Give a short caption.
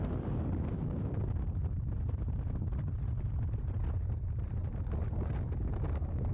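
Freefall wind blasting over a skydiver's camera microphone.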